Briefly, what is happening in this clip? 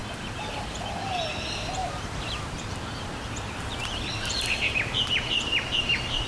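Several birds calling and chirping over a steady low hum.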